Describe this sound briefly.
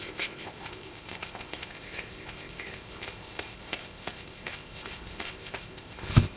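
Trading cards being flipped through by hand.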